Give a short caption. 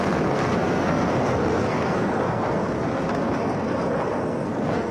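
Steady wind rushing over the microphone, mixed with the running noise of the moving vehicle the camera rides in.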